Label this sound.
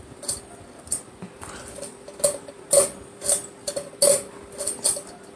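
ceiling fan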